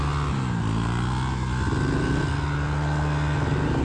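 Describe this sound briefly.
Small Honda pit bike's single-cylinder four-stroke engine being ridden, revs rising and falling several times with the throttle.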